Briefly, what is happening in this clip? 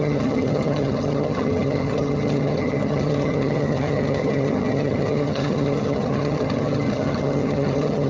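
Mince frying in a wok over a gas flame.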